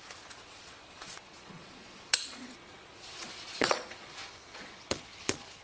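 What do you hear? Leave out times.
Umbrella ribs clicking and clinking against each other and the top notch as they are handled and fitted by hand. The clicks are sharp and irregular.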